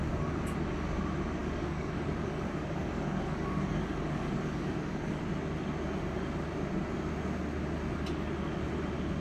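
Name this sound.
train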